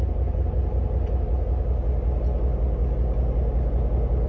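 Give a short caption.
Diesel locomotive engine running loudly close by as it backs onto a passenger coach.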